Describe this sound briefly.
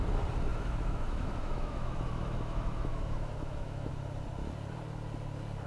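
Motorcycle engine running at road speed, with wind rumbling heavily on the rider-mounted microphone.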